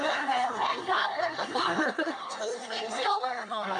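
Chatter: several young male voices talking over one another.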